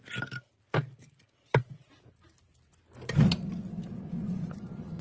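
Split firewood logs knocking together as they are laid in a tandoor, a few separate knocks, then about three seconds in the fire in the brick tandoor flares up suddenly and burns with a steady low rumble.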